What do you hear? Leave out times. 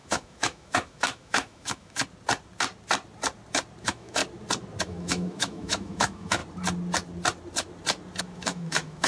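A deck of tarot cards being shuffled overhand.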